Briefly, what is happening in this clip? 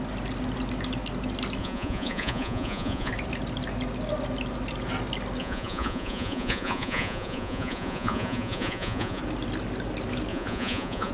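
Water of a tabletop decorative waterfall fountain running down its rock face and splashing into the small pool below: a steady trickle, flecked with drips.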